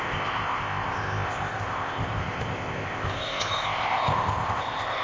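Volleyball gym ambience: a steady hubbub of players and spectators, with scattered ball hits and one sharp ball thud about four seconds in.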